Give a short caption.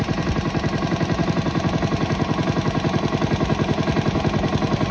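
Honda lawn mower's single-cylinder four-stroke engine running steadily.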